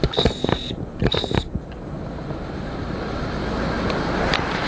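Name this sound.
rain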